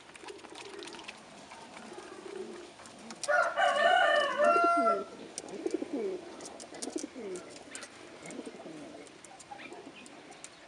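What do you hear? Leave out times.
Fancy pigeons cooing: low, repeated coos from a puffed-up pigeon bowing in display.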